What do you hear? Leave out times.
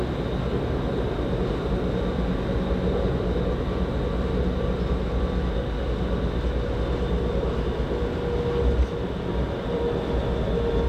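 Steady running noise of an S-Bahn passenger train at speed, heard from inside the carriage: wheels rumbling on the rails, with faint steady whining tones over it.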